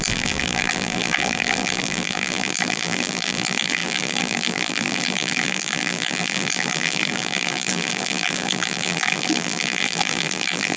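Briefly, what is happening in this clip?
Underwater crackle of irregular sharp clicks, typical of snapping shrimp, picked up by a camera submerged in shallow coastal seawater.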